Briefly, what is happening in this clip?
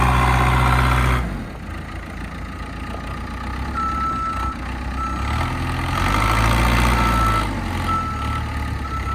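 2009 JCB 3CX backhoe loader's four-cylinder diesel engine running as the loader arms work the bucket.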